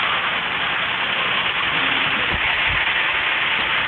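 Steady outdoor street background noise, an even hiss, with a couple of brief low bumps about two and a half seconds in.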